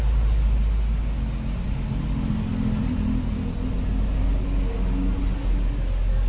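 Truck engine running steadily while driving, heard from inside the cab as a low drone. The engine note grows stronger through the middle.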